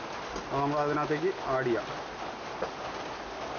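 A voice speaking one short phrase over a steady background hiss, with a couple of faint clicks.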